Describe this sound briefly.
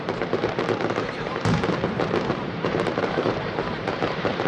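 Fireworks display: many aerial shells bursting and crackling in quick, overlapping succession, without a pause.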